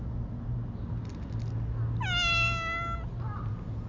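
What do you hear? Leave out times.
Brown tabby-and-white cat meowing again and again at a person.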